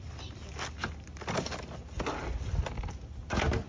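Stiff white plastic diffuser layers inside a flat-screen TV cracking and snapping as a hammer is struck and pried into them. Scattered knocks and cracks, with the loudest cluster near the end.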